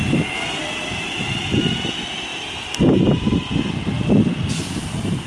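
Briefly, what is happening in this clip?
Class 323 electric multiple unit pulling away, its traction motors giving a whine of several tones that climbs steadily in pitch as the train accelerates, with irregular low rumbling underneath. The sound fades as the train draws away.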